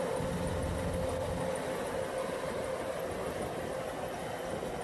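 Kubota DC-105X rice combine harvester running as it cuts rice: a steady diesel engine drone with a constant whine. The deep rumble thins out after about two seconds and the sound grows slowly fainter as the machine moves away.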